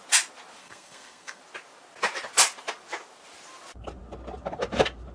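Hard plastic clicks and knocks as the extension tube of a Miro MBV10 cordless stick vacuum is pushed onto its roller floor head. Near the end the vacuum's motor starts running with a steady whine.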